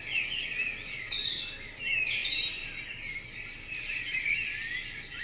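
Recorded birdsong from a relaxation app, played through a Google Home smart speaker. Many small birds chirp and twitter together in a continuous, high-pitched chorus that starts about a third of half a second in.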